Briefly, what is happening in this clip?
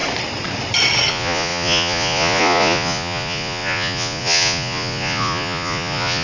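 Mealtime clatter: spoons clinking on plates and a few sharp knocks.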